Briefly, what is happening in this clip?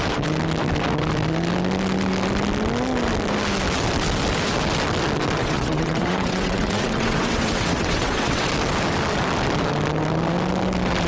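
Snowmobile engine running under way, its pitch rising and falling several times with the throttle and holding steady in between, over a steady rushing noise.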